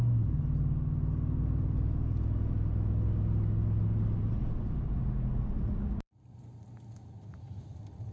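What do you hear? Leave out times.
Car engine running under way, its note shifting in pitch a few times with the throttle.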